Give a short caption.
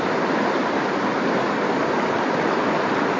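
Steady rush of creek water running over riffles and small rapids.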